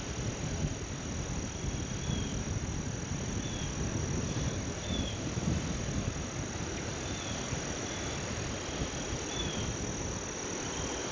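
Steady high-pitched drone of crickets and other insects over a low rush of outdoor noise, with short faint chirps recurring about once a second.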